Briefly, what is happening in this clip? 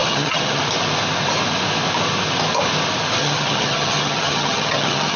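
Bacon and carrot strips sizzling in a pan as a slotted spatula stirs them.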